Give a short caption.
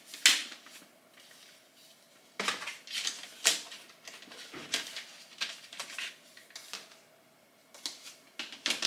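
Hard plastic folding storage box being unfolded and put together: irregular sharp plastic clicks and snaps as its side panels and lid are handled and pressed into place, with short quiet gaps between.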